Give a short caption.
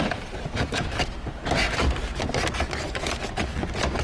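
Plastic center-console trim of a Porsche 987 Boxster being pulled up and out by hand, with irregular clicks and knocks as clips release and the panels are handled.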